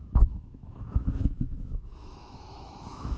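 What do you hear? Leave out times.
Close-miked hands rubbing, squeezing and cupping over a microphone, making crisp skin-on-skin rustling and muffled thumps.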